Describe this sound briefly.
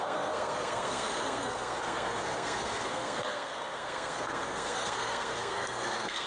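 Ice hockey play on an indoor rink: skate blades scraping and carving across the ice in a steady noisy wash, with a few sharp knocks.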